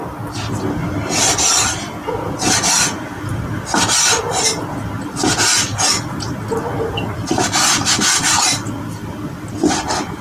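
Cleaver cutting a fish fillet into pieces on a round wooden chopping board: a series of rasping strokes as the blade slides through the flesh, with a few sharp knocks of the blade on the wood.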